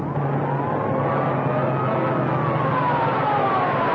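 A car siren wailing, its pitch rising slowly for about two seconds and then falling, over the steady drone of a car engine, heard through an old, hissy film soundtrack.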